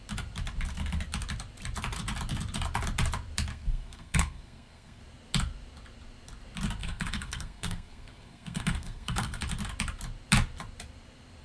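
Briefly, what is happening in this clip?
Typing on a computer keyboard: quick, irregular keystrokes coming in runs with short pauses between them.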